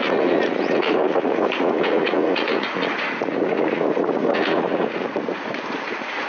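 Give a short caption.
Players' voices calling out across an outdoor football pitch during play, over a steady background haze, with occasional short knocks.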